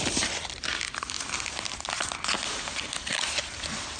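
Yu-Gi-Oh card pack wrapper crinkling and crackling as fingers pull and tear at it, struggling to open it. The crackles come in an irregular run, with the sharpest ones in the second half.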